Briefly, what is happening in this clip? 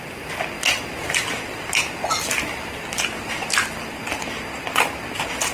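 Close-miked eating.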